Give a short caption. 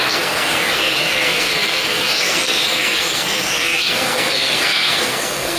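Starlings chirping and whistling in short calls over a steady background hiss.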